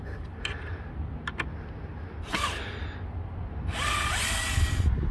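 Bosch cordless drill running into a timber plank for about a second, its motor whine rising in pitch as it spins up. A few sharp knocks and a brief scrape come before it.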